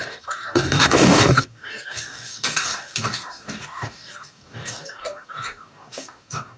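Rubbing and rustling handling noise on the phone's microphone as the phone is moved, loudest right at the start and again about half a second in, followed by faint scattered clicks and small rustles.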